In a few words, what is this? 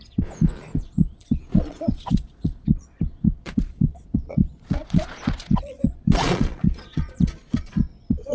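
heartbeat sound effect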